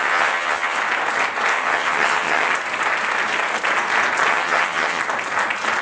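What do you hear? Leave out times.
Audience applauding, starting suddenly and continuing steadily as a dense clatter of many hands.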